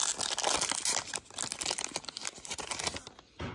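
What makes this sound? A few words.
card pack wrapper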